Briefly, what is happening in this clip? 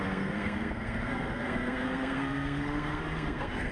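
Racing kart engine heard from on board, its revs climbing on the straights and falling under braking for corners.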